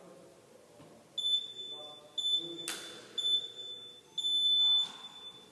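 Gym workout timer counting down: three short, high beeps about a second apart, then one longer beep that signals the start. A sharp knock falls between the second and third beeps.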